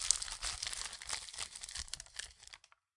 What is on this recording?
Receipt Crinkle
Recorded for The Super Legit Podcast, this is the sound of receipt paper being uncrinkled from a balled-up state, crumpled back up again, and moved back and forth between these states with some breaks to generally smooth out and rustle the paper as though interacting with it.